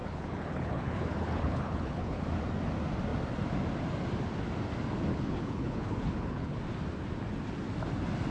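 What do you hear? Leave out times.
Sea surf breaking close by and foamy swash washing up and back over the sand, a continuous rushing wash that swells as each wave comes in.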